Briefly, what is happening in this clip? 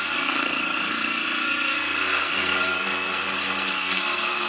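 CNC router spindle running at a steady high whine while its small bit mills a carved relief into wood.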